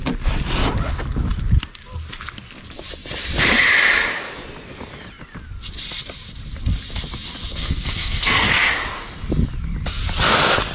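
Air hissing out of a Tobin Sports Wavebreak inflatable canoe as it is deflated, in three long rushes, with handling bumps and rustles at the start.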